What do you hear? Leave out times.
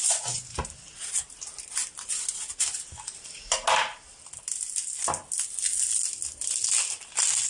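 Dry onion skin peeled and torn away by hand, rustling and crackling.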